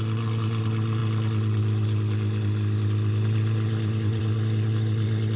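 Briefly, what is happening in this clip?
Apollo IE's 6.3-litre naturally aspirated V12 running steadily at low revs.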